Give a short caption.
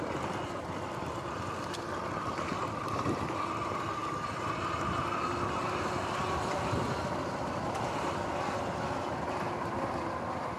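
Sur-Ron X electric dirt bike's motor and drivetrain whining, rising in pitch as it pulls away.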